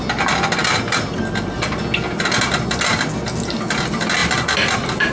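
A utensil scraping and tapping against a non-stick frying pan in repeated short strokes as a pat of butter is pushed around in hot olive oil, over a steady sizzle of the butter melting and foaming.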